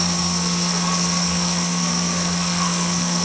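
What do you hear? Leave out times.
Nebulizer compressor running steadily.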